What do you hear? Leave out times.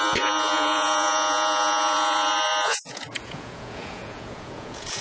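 The small electric gear motor of a model dump truck's tipping mechanism whines steadily as it raises the dump bed.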